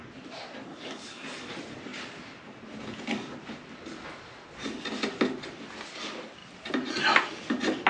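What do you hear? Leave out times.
Hands working electrical cable cores into small plastic inline splice connectors.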